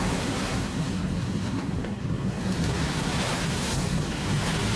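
Lifted four-wheel-drive Nissan Xterra's engine running steadily as it creeps through deep mud, with wind noise on the microphone.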